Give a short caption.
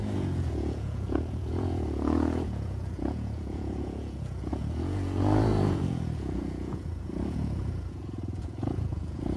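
Trail motorcycle engine heard from the rider's seat, pulling in surges as the throttle opens and closes on a rough dirt track, with clatter from the bike over the bumps.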